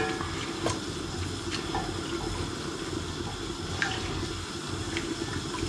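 Gram flour and oil roux bubbling and sizzling gently in a heavy-bottomed pot, with a few light clicks of a spoon against the pot. The pot is still bubbling on its own retained heat.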